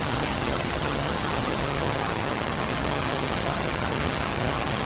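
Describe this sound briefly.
Steady rushing and splashing of a man-made waterfall pouring into a pool close by. It shifts slightly in tone a few times.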